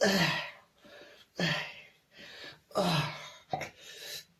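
A man's forceful exhalations, one loud grunt falling in pitch on each pull of a sandbag row, about one every second and a half, with quieter breaths in between: the strain of lifting a heavy sandbag.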